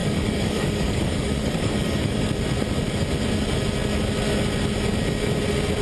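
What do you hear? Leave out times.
Rotax DD2 racing kart's 125cc two-stroke engine at high revs, heard onboard at full race pace. Its pitch rises and falls slowly through the corners.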